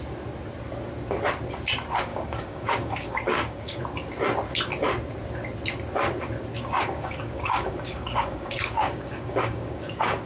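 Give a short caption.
Cherry tomatoes being bitten and chewed.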